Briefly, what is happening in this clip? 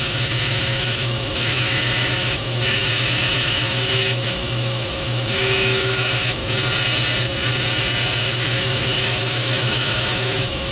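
Power grinder grinding 1084 carbon-steel knife blanks: a loud, steady machine whir and hiss of abrasive on steel.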